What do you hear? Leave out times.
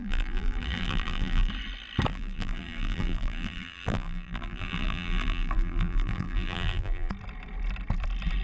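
Mountain bike being ridden fast over an indoor dirt and wood track, heard close up from a camera mounted on the bike: a steady tyre rumble and wind on the microphone, with frequent clicks and knocks as the bike rattles over bumps.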